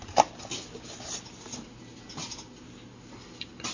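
Cardboard snack-kit box being handled and opened: a couple of sharp clicks and scrapes in the first half second, then faint, sparse rustling and ticks.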